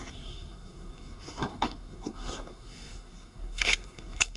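AA batteries being handled and pushed into a TV remote's plastic battery compartment: scattered rubbing and small plastic clicks, with a sharper click about four seconds in as a battery seats, and another shortly after.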